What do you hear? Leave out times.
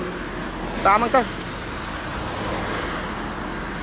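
Steady road traffic rumble beside a highway.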